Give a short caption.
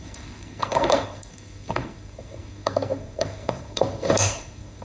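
Wooden parts of a model car being handled and taken apart on a wooden tabletop: scattered irregular knocks, clunks and scrapes.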